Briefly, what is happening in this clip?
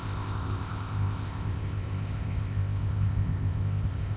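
Heavy trucks running with a steady low rumble.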